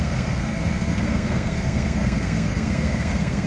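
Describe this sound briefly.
A vehicle engine idling: a steady low rumble that does not change.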